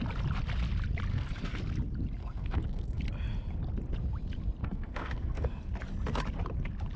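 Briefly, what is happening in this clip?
Wind rumbling on the microphone over water lapping and splashing against a fishing kayak's hull, with scattered small knocks and splashes.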